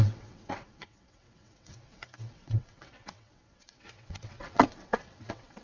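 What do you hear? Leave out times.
Sports cards and card holders being handled on a desk: scattered light clicks and soft knocks.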